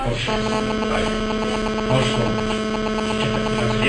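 A steady electrical hum: a constant buzzing tone with a low drone beneath it, unchanging throughout.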